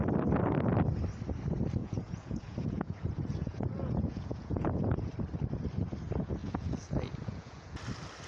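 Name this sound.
wind and water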